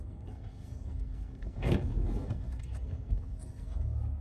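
A car driving, heard from inside the cabin: a steady low engine and road rumble with a faint hum, and a brief louder noise about one and a half seconds in.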